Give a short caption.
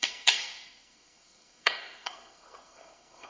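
A metal serving spoon clinking against a glass baking dish and a ceramic plate as a portion of crumbly baked crisp is dished up. There are a few sharp clinks.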